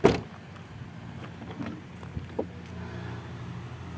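Rear door of a Daihatsu Charade Classy being unlatched and opened: one sharp clack of the latch just after the start, then a few lighter knocks. A low, steady hum runs underneath.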